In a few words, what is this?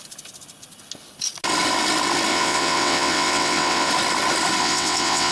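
milling machine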